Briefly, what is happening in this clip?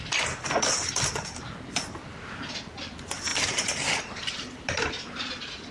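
Steel rule and steel square being handled on a pine board: irregular light clinks, taps and scrapes as the tools are set down, slid and lined up.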